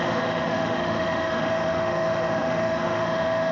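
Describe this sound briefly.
Bell 212 helicopter's twin turbine engines and rotor heard from inside the cabin: a loud, steady drone with several held high tones.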